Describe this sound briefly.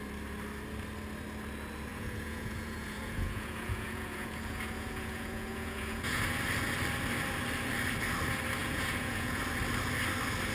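ATV engine running as the quad drives along a rough track, heard from the quad itself, with some wind on the microphone.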